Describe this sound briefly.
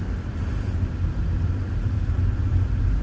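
Car cabin noise while driving.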